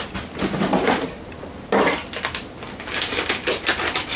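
Off-camera kitchen handling: a sharp knock about two seconds in, followed by a string of small irregular clicks and rustles.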